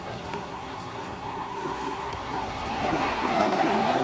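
Outdoor street noise with faint voices, and a rushing noise that swells near the end.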